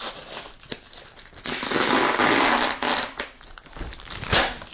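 Adhesive plastic packing-slip pouch being peeled and torn off a shipping package, crinkling plastic and paper. The loudest ripping comes about two seconds in, and there is a single sharp crack near the end.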